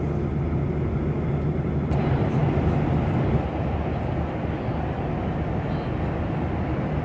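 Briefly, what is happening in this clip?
Steady rushing cabin noise of a jet airliner in flight, with a low engine hum underneath.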